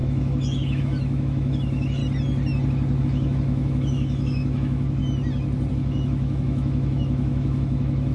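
Sport-fishing boat's engine running with a steady low drone. Over it come many short, high chirping calls, typical of birds following the boat.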